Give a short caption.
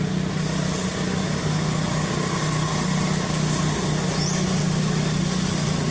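A steady low droning hum, like a distant motor.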